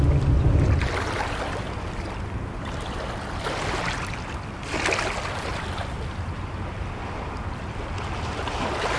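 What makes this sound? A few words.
waves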